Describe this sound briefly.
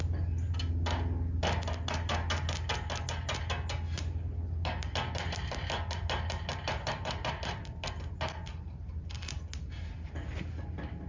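Coat-hanger wire clamped in a jumper cable off a car battery, crackling and sparking in irregular runs of sharp clicks as it is scratched against steel angle iron. It cannot hold a steady arc: the battery will not run the wire as a welding rod.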